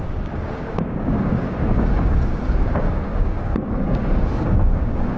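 Aerial firework shells bursting: a run of sharp bangs about once a second, two of them louder than the rest, over a continuous low rumble.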